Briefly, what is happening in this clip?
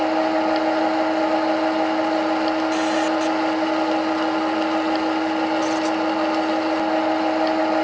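Simulated CNC lathe machining sound: a steady hum of a few fixed tones.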